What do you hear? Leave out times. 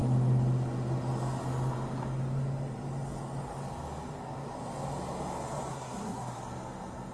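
Road traffic: vehicle engines running and passing.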